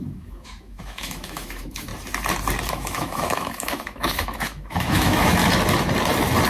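Plastic packaging bag crinkling and rustling in the hands as it is handled and opened. It builds up after about a second and a half and is loudest in the middle.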